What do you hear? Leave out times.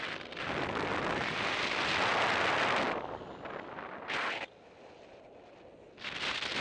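Airflow rushing over the microphone of a camera on a paraglider in flight. It swells and drops in waves.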